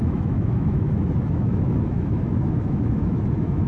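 Steady low cabin noise of a jet airliner: engine and airflow noise heard from inside the passenger cabin, deep and unchanging.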